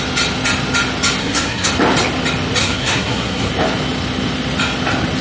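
Steel-frame erection work: a crane's engine runs with a steady hum while sharp metallic taps on the steel come about three to four a second for the first three seconds, with a louder knock about two seconds in and a couple more taps near the end.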